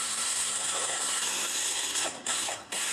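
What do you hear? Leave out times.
A die grinder spins a ball-shaped carbide cutter as it cuts metal inside the exhaust port of a KMJ 345cc big-block Chevy cylinder head, while a hump in the port is leveled out.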